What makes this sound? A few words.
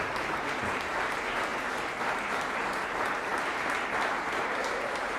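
applause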